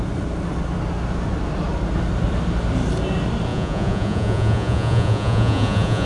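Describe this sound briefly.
Steady low background rumble with a hum, like distant traffic or running machinery.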